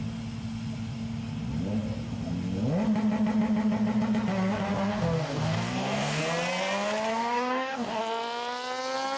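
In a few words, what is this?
motorcycle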